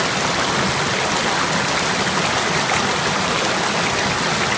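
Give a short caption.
Small mountain stream cascading over rocks into a foaming pool: steady, unbroken rushing and splashing of water.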